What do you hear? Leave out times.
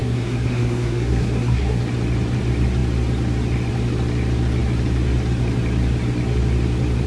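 Steady low machine hum.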